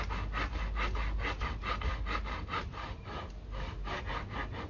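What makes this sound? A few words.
handsaw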